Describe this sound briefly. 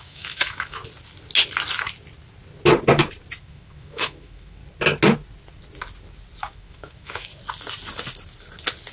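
Foam-bead-covered squishy stress toy being squeezed and torn apart by hand: its stretchy rubber skin tears while the tiny foam beads crunch and crinkle in irregular sharp crackles.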